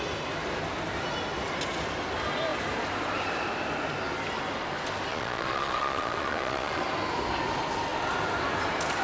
Tate Modern - London, UK - Tate Modern Turbine Hall